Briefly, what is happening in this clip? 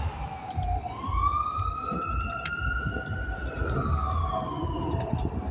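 Emergency vehicle siren in a slow wail.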